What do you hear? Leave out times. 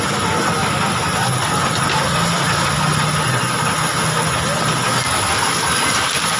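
A steady low engine hum runs throughout with a noisy background, and faint voices come and go beneath it.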